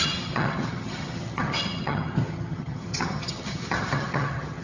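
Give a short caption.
A kitchen knife cutting vegetables on a cutting board.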